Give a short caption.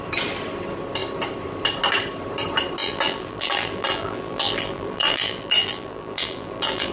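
Kitchen utensils clinking and knocking against a bowl and cooking pot in irregular taps as young coconut meat is spooned into the simmering soup.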